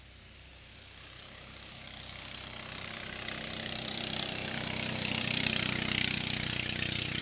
Sound effects > Vehicles
Ghe - Boat
Boat drive by relative's house. Record use Zoom H4n Pro 2025.01.16 10:38
boat, engine, ghe, motor